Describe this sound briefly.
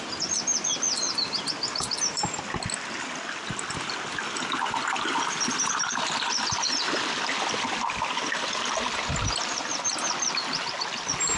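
Shallow stream trickling and flowing over rock slabs, a steady rush of water, with birds chirping now and then.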